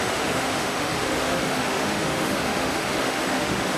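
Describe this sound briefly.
Steady, loud rushing noise of an on-board fish processing line: machinery running and water flowing through the fish channels and conveyors. The noise shifts slightly a few times but never stops.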